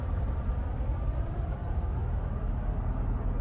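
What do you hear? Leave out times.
Steady low rumble of vehicle noise, with faint slow sweeps in pitch.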